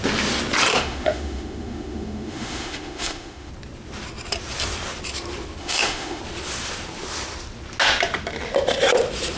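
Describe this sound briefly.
Gloved hands handling a plastic oil filter housing, its filter and o-ring, giving scraping and rubbing noises with sharp clicks and knocks.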